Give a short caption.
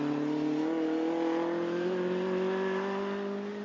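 Historic rally cars passing one after another at full throttle, among them a Ford Escort Mk2 and a Porsche 911. Each engine's note rises steeply and drops back at every gear change. The sound breaks off abruptly each time one car gives way to the next.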